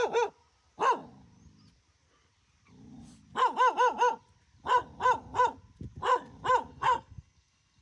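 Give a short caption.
Adult dog barking.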